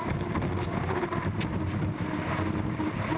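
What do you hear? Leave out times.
Unlimited hydroplane's turbine engine running flat out at racing speed, heard on board: a steady whine over the rush of hull, spray and wind noise.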